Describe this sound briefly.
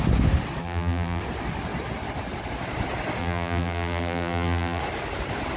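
Artificial waterfall pouring down a rock face into a pool.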